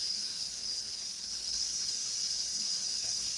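A man's long, steady 'tss' hiss through the teeth: a singer's warm-up exhale, the air pushed out in one breath until the lungs are empty, growing slowly fainter as the breath runs out.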